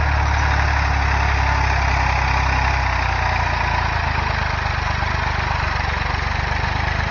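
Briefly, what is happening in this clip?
Massey Ferguson 260 tractor's diesel engine running steadily under load while dragging a suhaga plank leveller, its engine freshly fitted with new piston rings and cylinder sleeves.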